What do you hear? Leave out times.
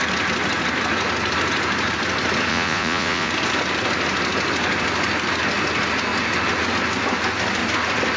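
Albach Diamant 2000 wood chipper's 770 hp six-cylinder engine running hard under load while the drum chips whole logs, a loud steady mechanical din.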